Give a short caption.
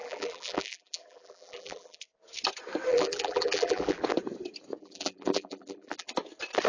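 Clicks, taps and scraping of metal and plastic parts being handled inside a steel computer case.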